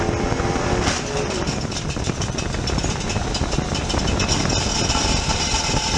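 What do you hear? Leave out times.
Sportsman oval-track race car's engine at racing speed, heard from inside the cockpit, its note rising and falling as the car accelerates and lifts around the track.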